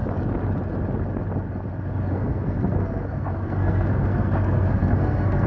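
A boat's engine running steadily under way, a constant low hum mixed with the rush of water and wind.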